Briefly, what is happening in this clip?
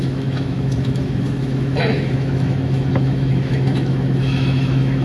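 Room tone in a large hall: a steady low hum, with scattered faint clicks and knocks as a jazz band waits to start.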